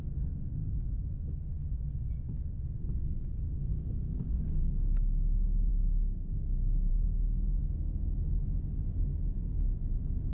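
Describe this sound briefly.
Steady low rumble of a vehicle being driven along a road: engine and tyre noise.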